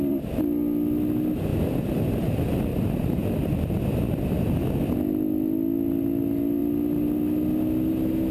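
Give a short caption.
KTM 690 SMC R's single-cylinder four-stroke engine accelerating through the gears. Its pitch rises in steps.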